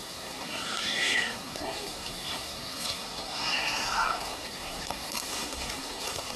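Two drawn-out animal cries, each rising and then falling in pitch over about a second, the first about half a second in and the second about three and a half seconds in, with a few faint clicks around them.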